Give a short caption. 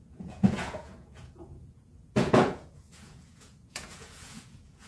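A series of wooden knocks and clunks as RoadLoft storage boxes are shifted and handled in the back of a minivan, about five in all.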